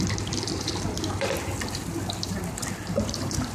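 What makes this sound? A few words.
footsteps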